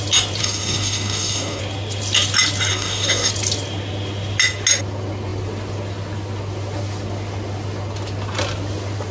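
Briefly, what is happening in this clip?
Kitchen tap running into a sink while metal gas-stove burner caps are rinsed and scrubbed, with scattered clinks and knocks as they are handled against the basin, over a steady low hum.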